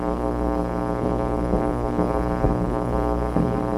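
Steady electrical mains hum, with its stack of overtones, from the amplification or recording chain, between announcements. A few faint soft knocks sound through it.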